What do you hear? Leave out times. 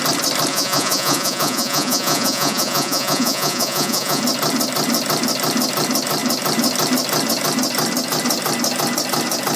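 A Decor two-color automatic rhinestone machine at a low hum.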